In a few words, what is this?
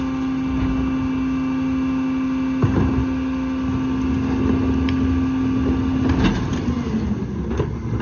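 garbage truck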